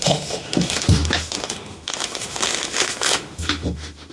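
Clear plastic packaging bag crinkling and rustling as it is handled, with a light knock about a second in as the shock mount is set down on the table.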